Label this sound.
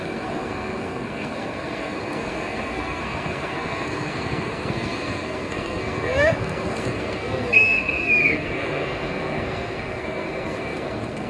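crowd ambience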